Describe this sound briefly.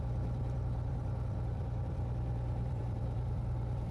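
A Cessna 172's piston engine and propeller running steadily, heard inside the cabin.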